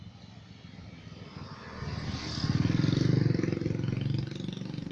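Honda Mega Pro single-cylinder engine, bored up to 260 cc, running. It revs up about two seconds in, peaks around three seconds, then drops back toward idle.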